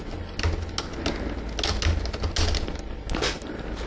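Computer keyboard typing: quiet, irregular key presses, with a few louder strokes in the second half.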